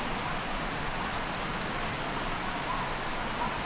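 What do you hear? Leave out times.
Riverside outdoor ambience: a steady rush of flowing river water, with a bird calling repeatedly in short rising-and-falling notes and faint high chirps above.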